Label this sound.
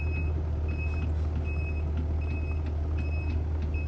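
excavator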